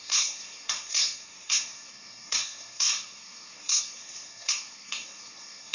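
About ten sharp clicking taps at uneven spacing, of kitchenware knocking together while tuna is worked into a pan.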